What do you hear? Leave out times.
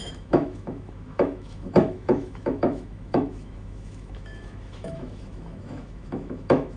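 A hand kneading and pressing crumbly almond-flour cookie dough together in a ceramic bowl, with irregular clinks and knocks against the bowl.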